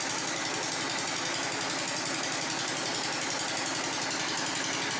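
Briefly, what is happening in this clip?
Well-boring rig drilling a horizontal bore into hard rock at the bottom of a dug well: a loud, unbroken rapid hammering of the drill together with the rig's engine running steadily.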